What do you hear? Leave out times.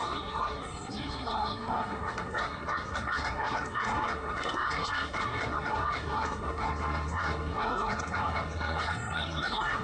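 Many waterfowl calling at once in a dense, unbroken stream of short overlapping calls, with small birds chirping higher above them.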